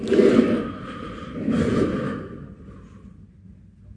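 A man's two heavy sighs: a long breath out just after the start, then a second one about one and a half seconds in.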